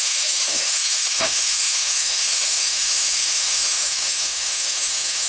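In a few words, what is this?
frying food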